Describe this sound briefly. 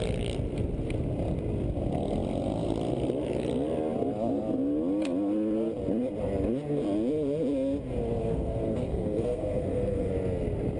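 Motocross bike engine heard from on the bike, revving up and falling back again and again as the rider accelerates, shifts and backs off around the track.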